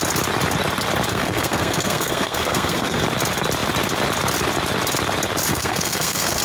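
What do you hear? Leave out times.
Heavy rain falling steadily, with many close individual drop hits.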